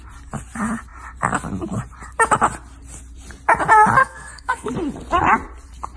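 A dog making a series of short whining calls, several of them wavering up and down in pitch, the longest about three to four seconds in.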